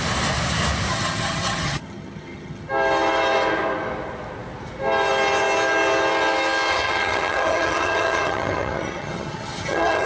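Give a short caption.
Diesel locomotive multi-chime horn sounding a series of short and long blasts over the rumble of the passing train.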